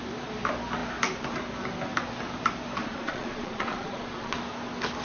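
Metal spoon stirring in a ceramic mug, light clinks against the side about twice a second, a few with a short ring, over a steady low hum.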